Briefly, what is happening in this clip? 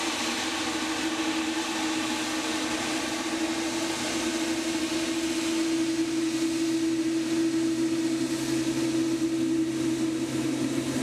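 Boeing 787-8's GE GEnx-1B turbofans running at taxi power as the airliner taxis, a steady whine of several held tones over a rushing hiss.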